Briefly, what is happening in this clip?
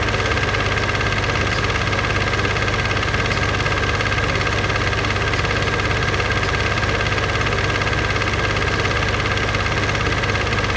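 A steady hum made of several unchanging tones over a faint hiss, holding one level throughout.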